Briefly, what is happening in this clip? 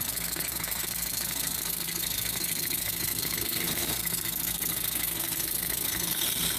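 Model horizontal steam engine with a flyball governor running fast and steady, a rapid rattling beat.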